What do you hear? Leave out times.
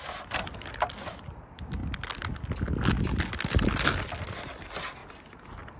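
A plastic zip-top bag of marinated meat crinkling and rustling as gloved hands handle, open and empty it. There is also crackling from the aluminium foil pan that the meat is tipped into.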